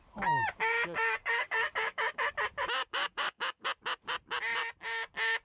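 Hand-blown waterfowl call sounded right at the microphone to a passing flock: a sliding opening note, then a fast, loud run of short quack-like notes, about five a second, with a brief break partway through.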